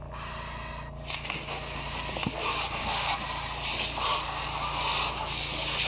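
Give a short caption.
A steady engine drone.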